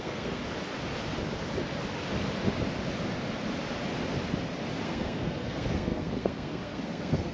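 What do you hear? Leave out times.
Ocean surf washing onto a beach, a steady rush, with wind gusting against the microphone.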